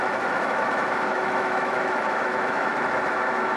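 A milling machine's rotating cutter taking a steady cut in tough, high-grade steel, with an even grinding cutting noise over the running of the machine.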